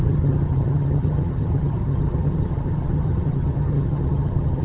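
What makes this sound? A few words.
car interior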